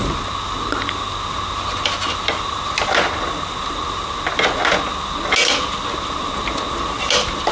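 Light handling noise from a borescope probe and its cable being worked in an engine's spark plug hole: a dozen or so scattered small clicks and rustles, the loudest about five seconds in. Under them runs a faint steady electrical hum.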